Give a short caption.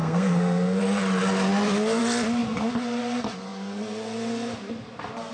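Hillclimb sports prototype race cars accelerating past one after another, each engine revving hard and climbing in pitch through the gears, dropping back briefly at each upshift. About four cars go by in turn.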